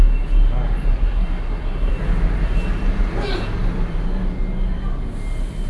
Zhonghe Rd., Zhongli Dist. - At the bus stop
At the bus stop, Station hall